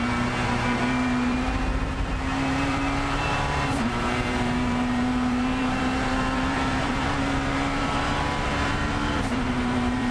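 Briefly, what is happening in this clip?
Race car engine heard from inside the cockpit, running hard at a steady high note, with several brief dips and abrupt steps in pitch as it changes gear or lifts, over loud road and tyre noise.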